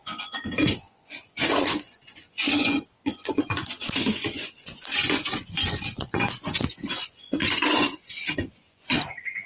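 Play dishes and utensils clattering and scraping as they are handled, in irregular bursts with a few bright clinks.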